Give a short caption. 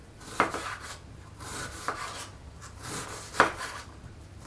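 Chef's knife dicing an onion on a bamboo cutting board.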